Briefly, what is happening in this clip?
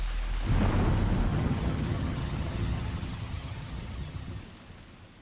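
Heavy rain falling.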